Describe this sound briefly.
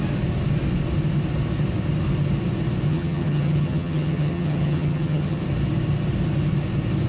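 Steady running noise of a VRE commuter train in motion, heard from on board: an even low hum and wheel noise that holds constant throughout.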